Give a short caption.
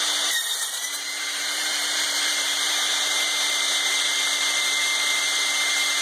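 A blow-dryer's small motor and plastic fan running bare, out of the dryer's housing, with a steady whine over a rushing hiss.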